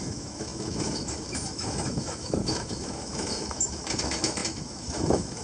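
Gelmerbahn funicular car running down its steep track: a steady low rumble and rattle, with a couple of short creaking squeaks, one about two and a half seconds in and another near the end.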